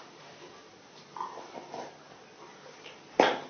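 A comb working through hair against the scalp in faint, scratchy little strokes. A single short, sharp, loud noise comes about three and a half seconds in.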